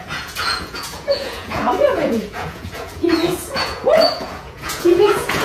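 A young shepherd dog whining and yipping in a series of short, excited calls, some sliding up or down in pitch.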